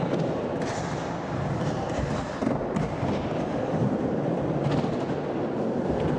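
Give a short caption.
Skateboard wheels rolling and carving on a concrete bowl, a steady rumble echoing around an indoor hall, with a few light clicks from the board.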